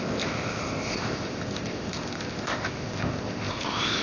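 A hard, decades-old Chiclets candy-coated gum piece being bitten and crunched between the teeth, giving a handful of sharp cracks spread over a few seconds.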